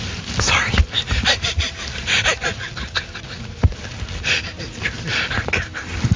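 Two men laughing in repeated breathy bursts, with a sharp thump about three and a half seconds in.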